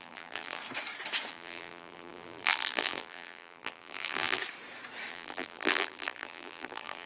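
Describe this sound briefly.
Metal tools and hardware clinking and clattering as they are handled and shifted in a plastic storage tub, in several separate bursts.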